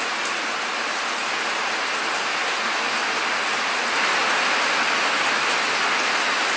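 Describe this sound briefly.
Steady rain falling, with a cleaver knocking on a wooden cutting board as garlic cloves are cut.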